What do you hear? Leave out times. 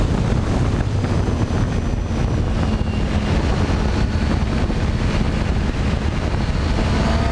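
Motorcycle engine at speed on a race track, with wind rushing over the microphone.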